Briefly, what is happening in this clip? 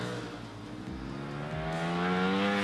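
Ducati Panigale V4's 90-degree V4 engine revving hard through the corners, its pitch climbing under acceleration and dropping back with each shift or pass, several times over.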